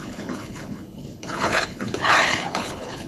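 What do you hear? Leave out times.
A steel spoon stirring and scraping thick, sweetened reduced milk in a steel pan over a high flame, a faint steady rubbing.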